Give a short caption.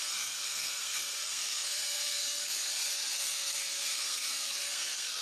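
Electric angle grinder running at speed with its disc held against a non-magnetic sump pump casing piece: a spark test, and the piece throws sparks, which marks it as stainless steel rather than aluminium.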